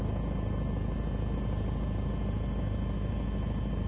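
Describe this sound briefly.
Firefighting helicopter in flight, heard from on board.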